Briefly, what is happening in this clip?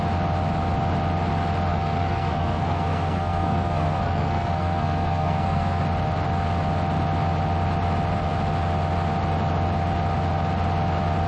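Buckeye Dream Machine powered parachute's engine and propeller running steadily in cruise flight, a constant drone heard on board.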